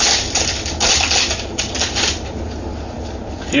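Foil wrapper of a Bowman baseball card pack crinkling and tearing as gloved hands peel it open. It comes as crisp rustles for about two seconds, then fades to faint handling of the cards.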